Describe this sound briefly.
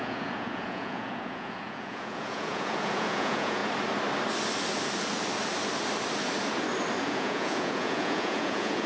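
R46 subway train on the A express line running through an underground station on the express track without stopping.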